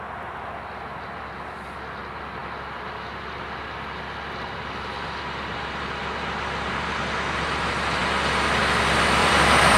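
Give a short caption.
Road traffic going by.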